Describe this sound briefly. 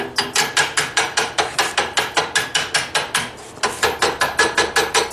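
Hand hammer striking a small punch held against a forged railroad-spike lion head in a vise, texturing its edges.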